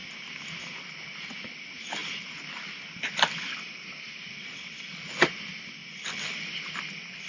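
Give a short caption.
Steady night chorus of crickets and other insects, with scattered brief crisp clicks and rustles from lettuce leaves being handled and folded around food.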